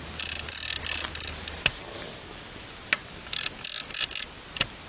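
Riflescope turrets on a Nikko Stirling Diamond 4-16x44 scope being turned by hand, clicking in 1/10-mil steps. There are two runs of rapid clicks, the first early and the second near the end, with a few single sharper clicks between them.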